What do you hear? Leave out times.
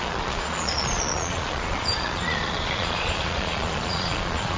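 Small songbirds calling with short, high chirps and little trills, repeated on and off, over a steady background hiss.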